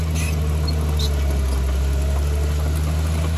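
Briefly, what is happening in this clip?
Heavy construction machine's diesel engine running steadily with a deep drone.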